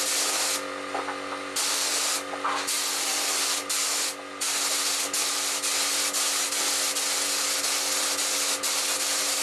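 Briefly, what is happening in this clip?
Gravity-feed air spray gun with a 1.7 mm nozzle spraying glossy white acrylic paint: a loud, steady hiss of compressed air broken by several short pauses as the trigger is let go and pulled again. A steady hum runs underneath.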